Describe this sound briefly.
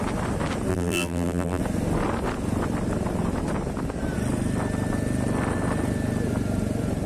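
Motorcycle engine running steadily as the bike rides along a road.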